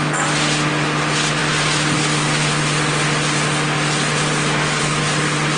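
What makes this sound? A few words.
electrical hum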